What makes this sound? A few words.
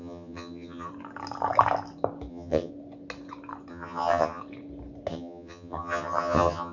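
pouring tea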